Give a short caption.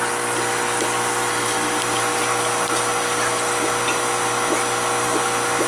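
Aquarium filter humming steadily.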